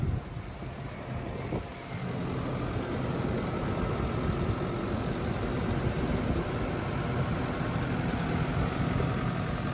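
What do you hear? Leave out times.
Ravo 540 STH street sweeper's engine idling steadily with a constant low hum.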